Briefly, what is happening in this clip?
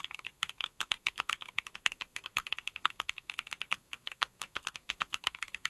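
Fast, continuous typing on a Monsgeek M2 mechanical keyboard with a polycarbonate plate, Domikey Deep Sea linear switches and Domikey Fading cherry-profile keycaps: a dense run of keystroke clacks.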